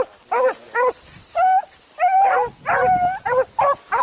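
Beagles baying while running a rabbit's track: short chopping barks about two a second, with longer drawn-out bawls in the middle.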